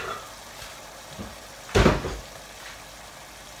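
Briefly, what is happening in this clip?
Spiced onion masala simmering in water in a steel pot, a low steady bubbling hiss as it cooks down before the meat goes in. A few sharp knocks and clatters break in.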